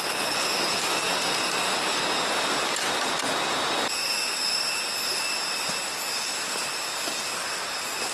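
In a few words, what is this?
insects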